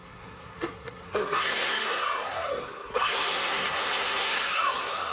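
Chainsaw revved twice: each time the engine note climbs quickly, holds high for a second or two, then sinks back down. A few light clicks come just before the first rev.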